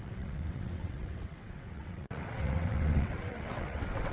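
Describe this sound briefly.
Vehicles driving on a slushy, snow-covered street.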